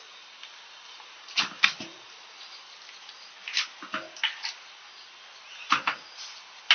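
Irregular short knocks and clatters of a wooden stirring stick against a large metal cooking pot as boiling corn is stirred and turned, in small clusters of two or three.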